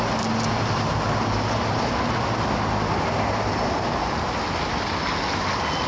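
Road traffic noise: a steady rush of passing cars, with a heavy vehicle's low engine hum that fades out about three and a half seconds in.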